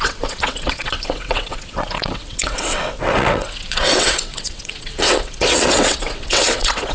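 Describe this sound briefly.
A person eating spicy instant noodles close to the microphone: slurping noodles and chewing, with many irregular sharp mouth and bite sounds.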